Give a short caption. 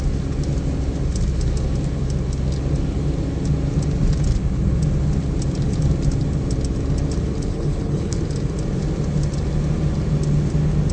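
Car cabin noise while driving.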